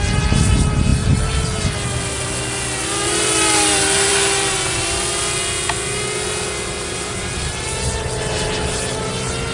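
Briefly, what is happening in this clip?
Walkera F210 racing quadcopter's brushless motors and propellers whining in flight, the pitch rising and falling as the throttle changes.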